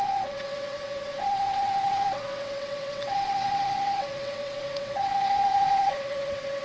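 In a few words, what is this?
crossing alarm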